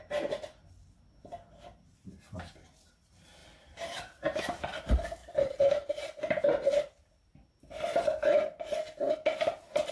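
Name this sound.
tin can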